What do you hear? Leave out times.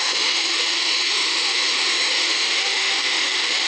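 Corded electric drill running in reverse with a hole saw bit, cutting a hole through the side of a thin plastic storage container.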